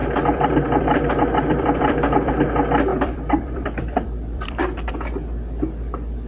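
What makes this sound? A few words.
sewing machine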